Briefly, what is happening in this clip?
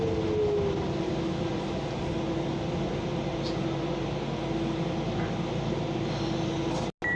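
Docklands Light Railway train running, heard from inside the car: a steady hum and rail noise, with a motor whine that glides up and down in pitch as the train speeds up and slows.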